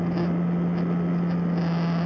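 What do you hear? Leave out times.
Drone propellers and motors humming steadily, heard close from the aircraft's own camera, with small pitch changes as the throttle shifts.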